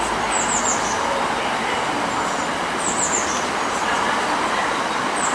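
Class 158 diesel multiple unit approaching, a steady running noise from the train. Over it a small bird calls three times, each call a quick run of falling chirps, about every two and a half seconds.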